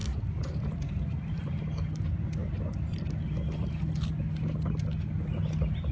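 Footsteps on pavement and phone handling noise while walking a dog on a leash, with scattered light clicks over a steady low hum.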